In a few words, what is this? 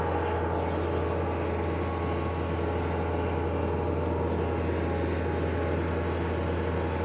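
tractor engine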